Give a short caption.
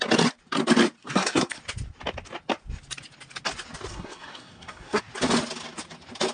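Irregular knocks, clanks and scrapes of scrap metal being handled, with parts from stripped air-conditioner units shifted and dragged.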